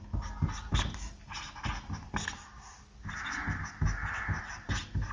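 Marker pen writing on a whiteboard: a run of short strokes and taps, with one longer, steadier stroke about three seconds in.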